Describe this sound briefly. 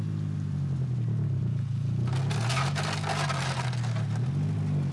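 Mazda RX-8's rotary engine being revved up and down over and over as the car creeps forward, its low note rising and falling with each blip.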